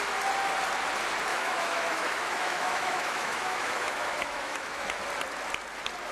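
Sustained applause from a large audience in an assembly chamber, steady throughout, with a few faint voices calling out within it.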